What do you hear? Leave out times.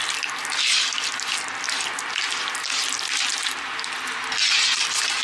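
A hand squishing and kneading soft butter, sugar and oil together in a wooden bowl: wet, squelching smears in irregular bursts, with a few sharp clicks.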